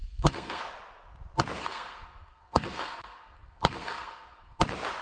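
Taurus 92 9mm semi-automatic pistol fired five times at a steady pace of about one shot a second, each sharp crack trailing off in a short echo.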